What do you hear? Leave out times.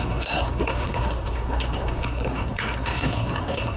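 Chewing tteokbokki, chewy rice cakes in spicy sauce, close to the microphone, with scattered sharp clicks of wooden chopsticks against a bowl.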